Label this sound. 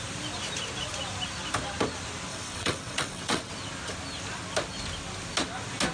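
hammer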